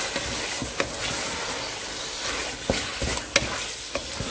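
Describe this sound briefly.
Chicken masala with yogurt sizzling in a metal pressure-cooker pot as a wooden spatula stirs it, with a steady hiss and a few short scrapes and knocks of the spatula against the pot.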